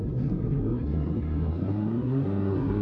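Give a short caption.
Yamaha EX Sport WaveRunner's 1049cc three-cylinder four-stroke TR-1 engine running under way at a steady pitch.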